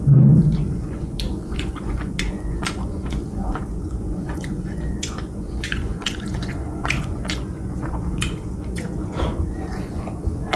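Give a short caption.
Close-up mouth sounds of eating rice and fish curry by hand: wet chewing and lip smacks as a steady run of soft clicks.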